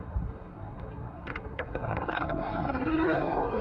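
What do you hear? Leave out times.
A low steady hum while stopped.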